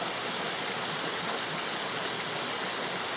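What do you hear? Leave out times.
Steady rush of flowing water from a mill brook spilling over a small cascade.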